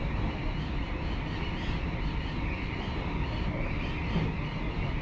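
Steady running noise of a JR Hokkaido Rapid Airport electric train at speed, heard from inside the passenger car.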